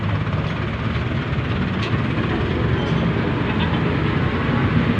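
Steady rumble of nearby vehicle traffic, with a few faint clicks of small metal parts being handled.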